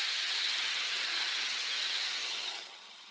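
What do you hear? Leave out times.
EN57 electric multiple unit passing at speed.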